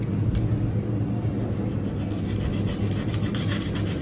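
Crinkling and scraping of a small plastic sachet being cut open by hand, a quick run of faint ticks and rustles in the second half, over a steady low hum.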